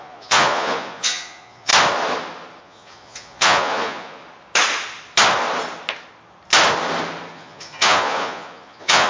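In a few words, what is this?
pistol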